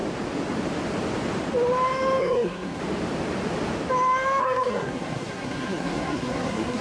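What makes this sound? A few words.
cat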